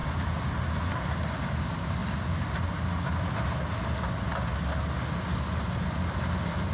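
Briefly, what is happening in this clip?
Yanmar HS 2000 sugarcane harvester running steadily while cutting cane, with a tractor pulling the cane trailer alongside: a constant low engine drone under a noisy rush, with a few faint sharp ticks.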